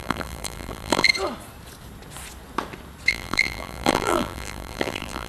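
Tennis rally on a hard court: sharp pops of the racket strings meeting the ball and the ball bouncing, the loudest hits about a second in and about four seconds in, with short high squeaks of sneakers between them.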